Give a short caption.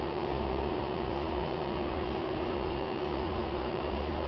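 Komori Lithrone 628 six-colour sheetfed offset press running with a steady mechanical hum and a few held tones.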